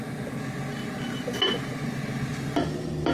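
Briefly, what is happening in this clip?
Kitchen sounds while a hot pot cooks on the stove.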